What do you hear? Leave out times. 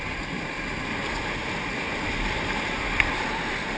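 Whitewater rapids rushing beside a raft, a steady rush of water that slowly grows louder as the raft nears the drop.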